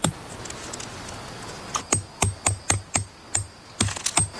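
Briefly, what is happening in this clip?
Hammer driving a tent peg into gravel ground.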